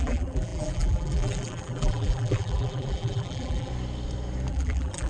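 A low, steady engine hum, with scattered clicks and scrapes of rope and metal climbing hardware against the tree trunk.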